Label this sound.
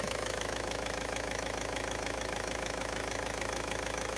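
diesel engine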